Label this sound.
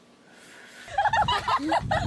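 laughter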